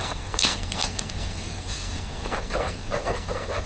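Pen writing on paper, faint. Two sharp ticks come about half a second in, then a run of short scratching strokes of the pen tip as a word is written.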